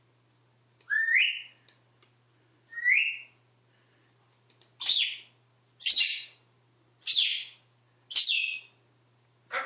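African grey parrot making a series of short whistled calls, about one every second or two. The first two glide upward in pitch; the later ones are harsher and higher and come in quicker succession.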